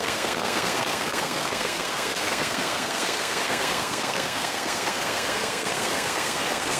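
A steady hiss of hallway room tone, with faint rustling and shuffling of people moving about.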